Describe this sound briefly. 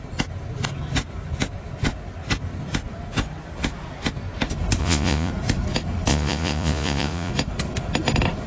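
Hammer blows on hot iron laid on a steel block anvil, a blacksmith forging a digging tool.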